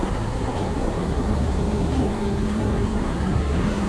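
Steady low rumble of road traffic with motorcycles running.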